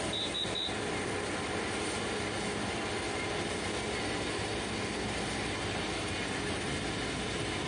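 The end of a train horn cutting off right at the start, three short high beeps about half a second in, then the steady distant running sound of diesel locomotive R152 as it shunts across to the main line.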